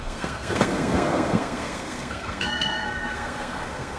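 Ocean surf washing, swelling in the first second and a half, then a bell struck twice in quick succession about two and a half seconds in, its tones ringing on.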